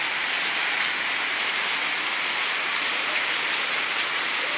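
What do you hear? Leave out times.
Rain pouring steadily, a dense, even patter of drops that stays at much the same level throughout.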